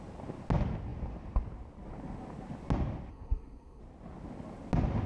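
Aerial fireworks shells going off: three loud, sharp bangs about two seconds apart, each trailing off in echo, with a fainter bang after each.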